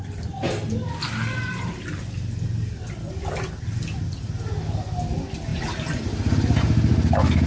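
Water sloshing and dripping in a steel bucket as a hand stirs it and scoops with a steel mug, with scattered clicks of metal on metal. A low hum comes in about six and a half seconds in and is the loudest sound.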